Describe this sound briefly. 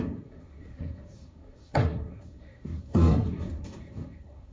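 Irregular sharp knocks and clunks from a clothes dryer's cabinet and front as it is worked on by hand: about a dozen.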